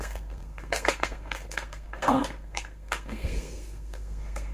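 Clear plastic packaging crinkling and crackling as fingers pick at the sellotape holding it, with one brief louder sound about two seconds in.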